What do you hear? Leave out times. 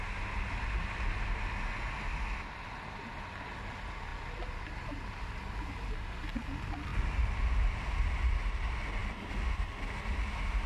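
Steady road and wind noise from inside a moving car, a low rumble with wind gusting on the microphone.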